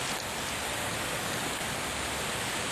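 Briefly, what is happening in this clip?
Steady rushing noise of wind on the microphone.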